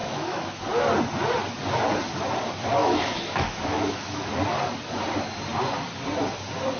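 Numatic Henry canister vacuum cleaner running, its floor tool pushed back and forth over a rug so the suction noise swells and fades with each stroke. A sharp knock about three seconds in.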